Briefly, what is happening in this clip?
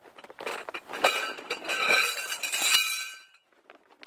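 Metal tent poles clattering and clinking against one another as they are tipped out of their bag onto leaf litter, with a metallic ringing that cuts off suddenly. Before that, footsteps and rustling in dry leaves with a few light knocks.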